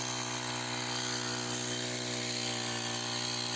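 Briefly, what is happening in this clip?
Engine of a power sprayer running steadily at a constant speed, a continuous drone that holds one pitch throughout.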